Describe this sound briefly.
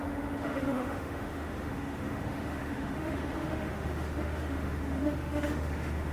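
Low, steady drone of an approaching road train's engine, growing slowly louder, with insects buzzing close by.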